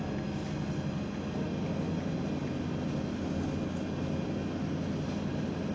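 Isuzu Citibus city bus heard from inside the passenger cabin while driving at a steady speed: a steady engine drone mixed with road noise.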